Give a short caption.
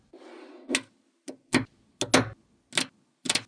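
Small magnet balls clicking and snapping together as slabs of them are set down and joined on a tabletop: sharp, irregular clicks.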